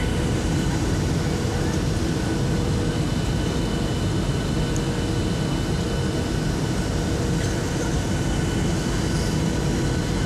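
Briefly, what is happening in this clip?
Steady cabin noise of a Boeing 737-800 on approach, heard from a window seat over the wing: the CFM56 engines and airflow make an even roar with a few steady whining tones.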